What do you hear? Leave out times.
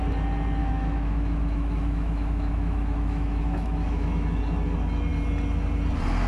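Heavy diesel engines of an excavator and a mired wheel loader running.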